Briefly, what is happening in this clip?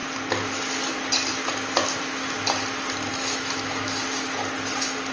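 Cut brinjal pieces being tossed by hand in a bowl, giving soft, irregular knocks and rubbing sounds as the pieces tumble against each other and the bowl, over a steady low hum.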